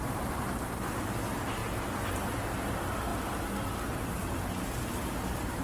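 Melted butter and egg-and-cabbage toast patties sizzling on a hot flat-top griddle, a steady even hiss, with a low hum underneath.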